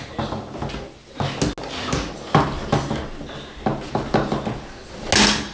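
Foosball table in fast play: the hard ball clacking off the figures and table walls and the rods knocking, a rapid series of sharp knocks with one very loud crack about five seconds in and another sharp one near the end.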